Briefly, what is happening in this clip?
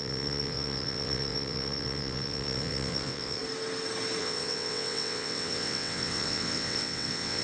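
Okuma Millac 800VH five-axis machining center running.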